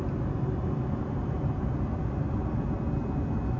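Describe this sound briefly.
Steady cabin noise of an Airbus A340 airliner in flight: the even rumble of its engines and the rush of air over the fuselage, with a faint steady hum and a few soft clicks.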